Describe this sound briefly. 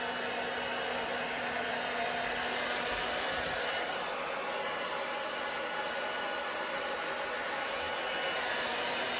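Handheld hair dryer blowing steadily.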